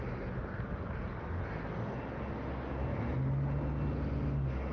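Road traffic going by, a steady low rumble, with one vehicle's engine hum swelling a little past halfway and fading near the end.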